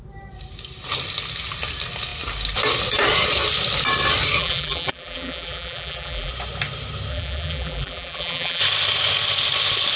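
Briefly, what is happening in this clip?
Mutton curry sizzling in a hot pan while a metal spoon stirs and scrapes it, after a loud clatter of metal utensils against the pot.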